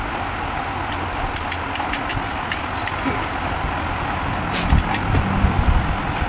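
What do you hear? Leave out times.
Steady background hiss and low hum, with scattered light clicks and scrapes as a cardboard tube is handled and cut with a snap-off utility knife.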